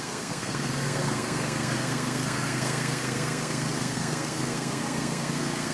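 A motor engine hums steadily at a low pitch, coming in about half a second in over a constant hiss.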